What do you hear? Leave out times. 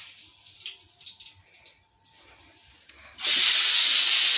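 Chicken frying in hot oil.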